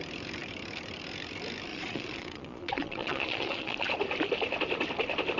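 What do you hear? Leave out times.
Fishing reel being cranked, its gears and ratchet clicking steadily.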